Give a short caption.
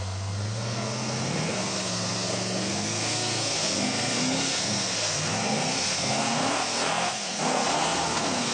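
Jeep V6 engine revving under load as the Jeep crawls up a steep dirt hill climb, its pitch rising and falling again and again as the throttle is worked.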